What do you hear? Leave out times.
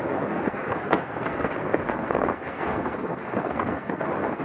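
Wind buffeting the microphone of a camera worn by a moving skier, mixed with the hiss and scrape of skis running over groomed snow; a steady, rough rushing noise that swells and dips.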